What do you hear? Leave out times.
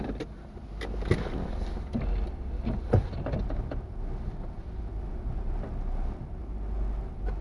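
Car engine idling, heard from inside the cabin as a steady low rumble.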